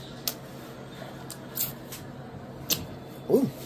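Mouth sounds of someone chewing a mouthful of pasta: a few sharp, wet clicks and smacks spread about a second apart, then a short hummed 'mm' about three and a half seconds in, the loudest sound.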